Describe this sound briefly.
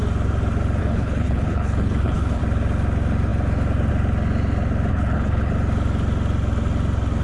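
Can-Am Spyder three-wheeled motorcycle's engine heard from the rider's seat.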